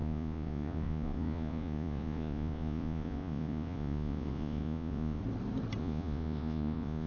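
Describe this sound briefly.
Steady low drone of an excursion boat's engine heard on board, with faint voices in the background.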